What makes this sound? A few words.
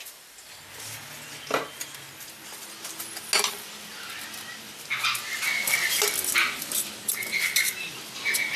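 arc welding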